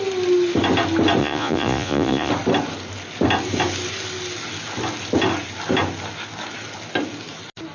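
Beaten eggs sizzling in a frying pan as a spatula stirs them through the masala, with repeated irregular scrapes of the spatula against the pan as the eggs scramble.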